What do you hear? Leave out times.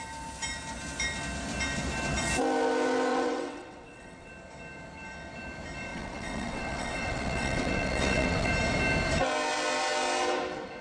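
Freight train passing close by: a Union Pacific locomotive, a Ferromex locomotive and autorack cars rumbling along street-running track. The lead locomotive's horn sounds several short blasts.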